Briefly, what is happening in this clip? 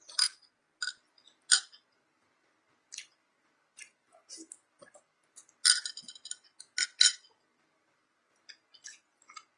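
Close-miked mouth sounds of a person eating spicy bakso meatball soup with chunks of beef tendon: wet chewing and lip smacks come in irregular clicks, with louder clusters a few times.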